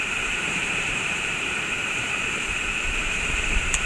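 Steady hiss of sea waves washing over a rocky shore, with wind buffeting the microphone near the end and a short click just before it ends.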